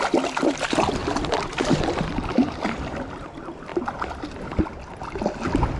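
Creek water splashing and dripping around a large brown trout in a landing net, mixed with irregular knocks and scraping of the net and clothing against a chest-mounted camera, one sharp knock about two and a half seconds in.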